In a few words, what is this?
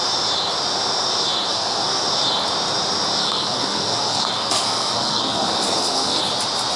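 insects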